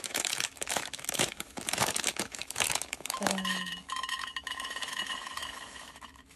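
Plastic packaging of a bag of mini marshmallows crinkling and crackling as it is handled, then the marshmallows pouring out of the bag into a ceramic bowl with a soft rush that fades. A brief low hum comes about three and a half seconds in.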